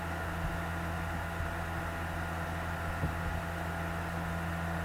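Steady low electrical hum with hiss, the constant background noise of the narration recording, running on without change.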